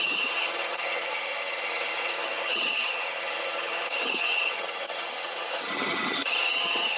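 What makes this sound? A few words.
power saw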